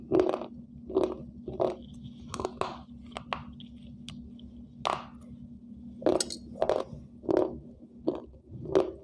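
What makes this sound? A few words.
chewing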